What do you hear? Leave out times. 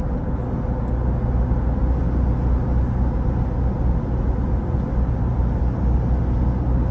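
Steady road and engine noise heard inside a moving car's cabin.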